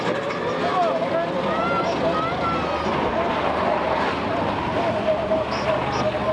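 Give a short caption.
Several racing vans' engines revving and running together around a banger-racing oval, with a voice over the loudspeakers.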